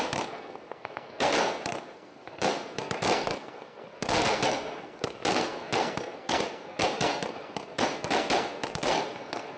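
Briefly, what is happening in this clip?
150-shot, 0.8-inch-calibre firework battery firing in rapid succession.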